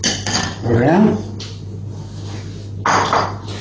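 Metal spoon and fine-mesh sieve clinking as they are set down in a bowl: a couple of quick clinks at the start, then another clink or knock about three seconds in.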